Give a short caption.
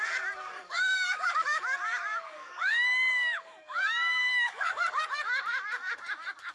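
A group of people laughing hard, many voices at once in quick bursts, with three long high-pitched shrieks of laughter rising above the rest.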